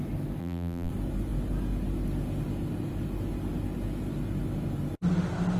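Steady low drone of city ambience: distant traffic and a hum of building machinery, with a few constant low tones. It cuts off abruptly about five seconds in.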